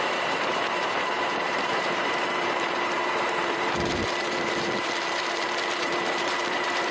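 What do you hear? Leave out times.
Helicopter turbine engines and rotor running steadily, heard from aboard the aircraft, with a constant high whine over a rushing drone.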